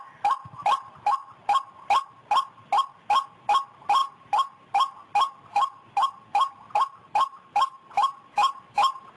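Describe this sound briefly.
White-breasted waterhen (ruak-ruak) calling.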